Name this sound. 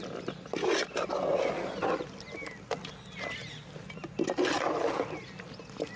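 ladle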